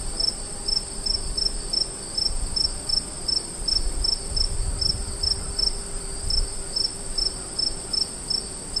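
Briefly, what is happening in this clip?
Crickets chirping in a fast, even rhythm over a steady high-pitched trill.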